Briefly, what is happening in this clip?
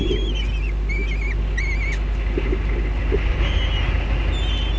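Bird calls: short, high chirps repeated many times, over a steady low hum and soft low sounds.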